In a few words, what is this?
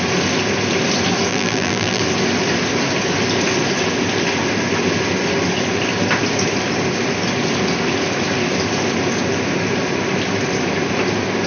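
frying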